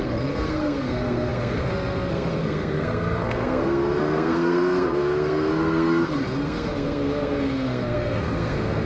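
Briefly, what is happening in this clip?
Bucci BR12 GP minibike's engine heard onboard at race pace. Its pitch climbs through the gears and drops off for the corners, over and over.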